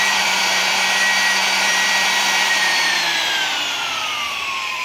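Handheld electric air blower running at high speed: a motor whine over rushing air, held steady for about three seconds, then falling in pitch as the speed control is turned down.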